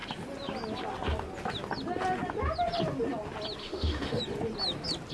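Chickens clucking, with many short high chirps running through, over footsteps on a dirt path about once every second and a half.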